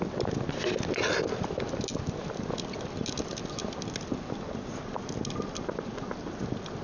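Hot water simmering in a cast-iron Dutch oven, with irregular small pops and crackles and a short burst of louder clicks and scrapes about half a second in.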